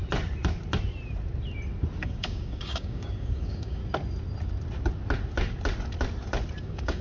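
Hammers nailing vinyl siding panels to the wall through their top nailing edge: runs of sharp, separate strikes, a quick flurry at the start, a few blows around two seconds in, and another run about five to six and a half seconds in.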